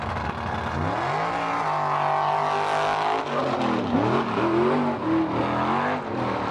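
Mud buggy engine at full throttle in a mud-bog run. The revs climb about half a second in and hold high, then swing up and down several times in the second half.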